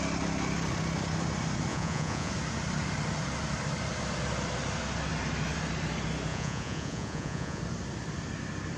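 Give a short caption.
Motor vehicle engine running steadily.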